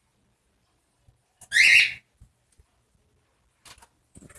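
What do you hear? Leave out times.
Cockatiels on a wooden play gym.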